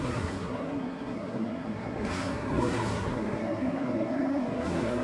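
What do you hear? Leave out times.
Mercedes-Benz Citaro city bus's OM 457 hLA six-cylinder diesel idling steadily with a constant low hum, the bus stationary.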